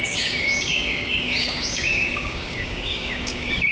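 Birds chirping in the background: many short rising-and-falling calls, one after another, fairly faint, over a faint steady low hum.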